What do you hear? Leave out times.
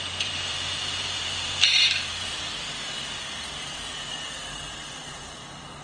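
An opened computer hard drive spinning its aluminium platter under power: a steady high-pitched whine over a low hum.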